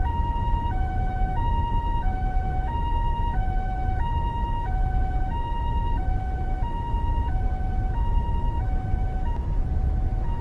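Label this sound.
ambulance siren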